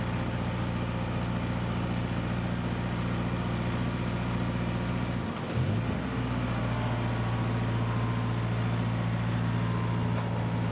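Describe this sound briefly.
Diesel semi tractor's engine running steadily while parked with its container side-lifter.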